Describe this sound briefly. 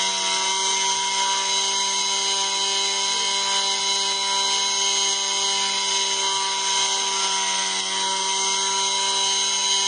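CNC router spindle running with a steady high whine made of several constant tones while its small end mill carves a relief into wood.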